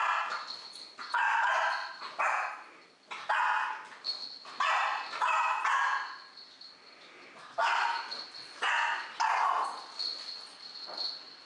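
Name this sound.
dog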